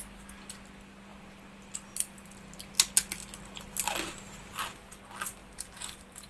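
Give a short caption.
Close-up mouth sounds of eating watered rice (pakhala bhat) and vegetable fry by hand: chewing.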